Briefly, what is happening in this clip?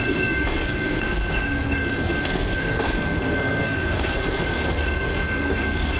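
Long freight train of autorack cars rolling past at close range: a steady rumble of wheels on rail with clickety-clack over the joints. A steady high ringing tone runs underneath throughout.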